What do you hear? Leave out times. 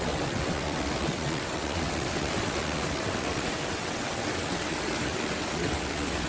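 Steady rushing of a creek and small waterfall spilling over rock ledges.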